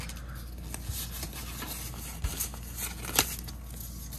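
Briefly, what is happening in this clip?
Pokémon trading cards handled and leafed through by hand: faint rustling with three soft clicks, over a low steady hum.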